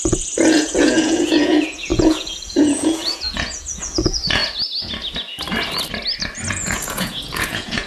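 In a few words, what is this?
farm animals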